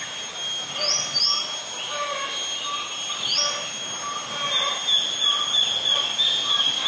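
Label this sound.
bird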